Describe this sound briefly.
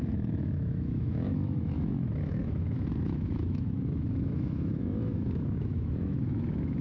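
Off-road trail motorcycle engines running and revving steadily, their pitch rising and falling.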